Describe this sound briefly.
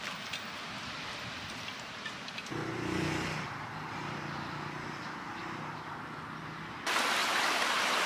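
A small rocky stream tumbling down a little cascade: steady rushing water.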